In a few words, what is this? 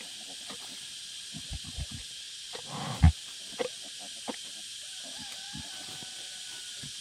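wild boar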